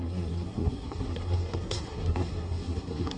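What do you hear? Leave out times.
Mountain bike riding over dirt and gravel trail, heard through an action camera's microphone: wind buffeting the microphone with a low rumble, tyre noise, and the bike rattling with frequent sharp clicks and knocks over bumps.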